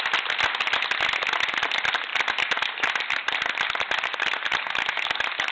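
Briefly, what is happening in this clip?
Applause: many hands clapping at once in a dense, steady patter, from the audience and the girls who performed.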